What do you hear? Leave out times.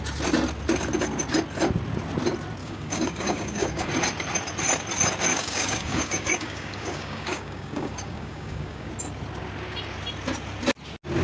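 Hands scrubbing a wet steel cylinder liner over a metal pan of washing liquid: irregular rubbing and scraping with small clinks of the liner against the pan and sloshing liquid.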